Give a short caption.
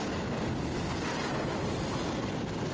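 Intermodal freight train's container and trailer cars rolling past, with steady wheel and rail noise and clickety-clack over rail joints.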